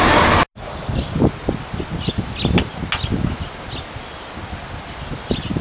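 Road and engine noise in a moving vehicle's cab, cut off abruptly under half a second in. Then a peacock pecking at its reflection in a car's door panel: a few faint, sharp taps, with small birds chirping briefly in the background.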